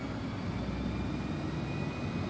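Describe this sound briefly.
Inside a PAZ 320414-14 bus on the move: the engine drones steadily with road rumble.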